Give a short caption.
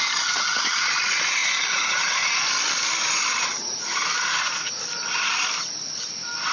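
Losi Micro Crawler RC truck's small electric motor and gearbox whining as it climbs, the whine cutting out and back in again and again as the throttle is let off and applied.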